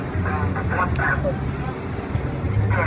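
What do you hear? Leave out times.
Market-stall ambience: people talking close by in a language the recogniser did not transcribe, over a low, steady engine hum that shifts pitch now and then.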